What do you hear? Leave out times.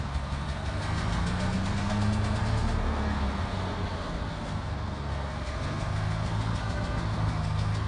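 Thornycroft Antar tank transporter's Rover Meteorite V8 petrol engine.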